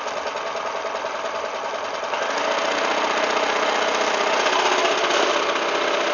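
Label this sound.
sewing machine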